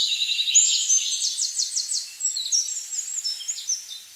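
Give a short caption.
Forest birdsong ambience recording: several songbirds singing in repeated phrases of rapid, high-pitched trills and chirps, with quieter gaps between them.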